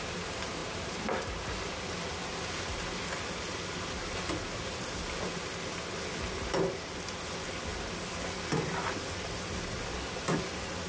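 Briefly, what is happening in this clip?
Diced onions, bell peppers and cilantro sizzling steadily as they sauté in oil in a pan, with knocks from stirring them.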